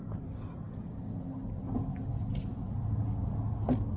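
An engine running steadily, a low hum that grows slightly louder, with a single knock about three and a half seconds in.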